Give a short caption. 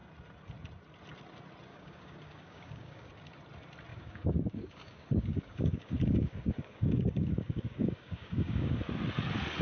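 Wind and road rumble on the microphone of a camera riding on a moving bicycle: a steady low hum for the first part.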